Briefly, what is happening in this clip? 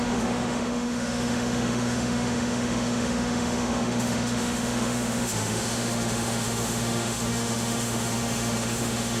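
Engine-driven welding machine running steadily under the crackling hiss of two stick-welding (SMAW) arcs burning on a large steel pipe joint.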